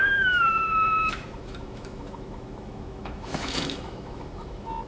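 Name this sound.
squirrel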